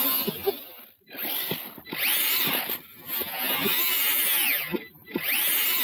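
Losi LMT RC monster truck's brushless electric motor and drivetrain whining in a run of throttle bursts, the pitch rising and falling with each burst, with short pauses between them as the truck churns through snow.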